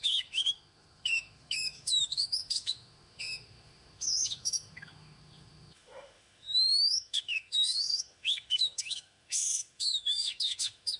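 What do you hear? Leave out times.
Oriental magpie-robin singing a long, loud run of varied short phrases: clear whistles, quick rising and falling slurs and chattering trills, with brief gaps between them.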